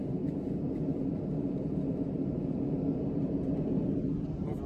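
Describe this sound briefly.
Steady airliner cabin drone heard inside the aircraft lavatory, with two stretches of rushing hiss.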